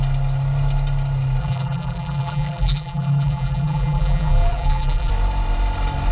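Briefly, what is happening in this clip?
Polaris RZR 900 side-by-side's engine running as it drives a dirt trail, heard from inside the cab. Its pitch shifts up and down several times with the throttle.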